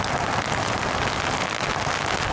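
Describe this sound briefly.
Gentle rain falling, a steady patter of many drops.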